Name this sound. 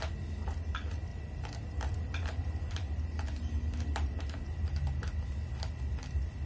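chewing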